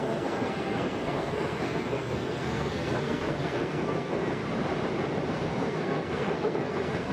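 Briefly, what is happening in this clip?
Passenger train running through a brick-lined tunnel, heard from inside the carriage: a steady, loud rumble of wheels on rails.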